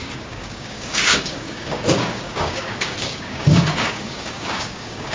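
Large cardboard props being handled and shifted: a few brief scrapes and rustles, with a louder thump a little past three seconds in.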